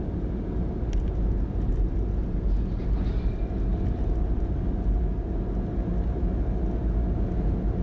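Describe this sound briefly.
Inside a moving car: steady low road and engine rumble with tyre noise.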